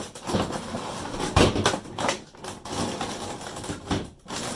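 Thin clear plastic clamshell packaging crinkling and crackling as it is handled and pulled off a boxed RC van, with irregular sharp clicks, loudest about one and a half seconds in.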